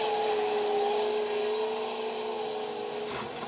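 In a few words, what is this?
heavy machinery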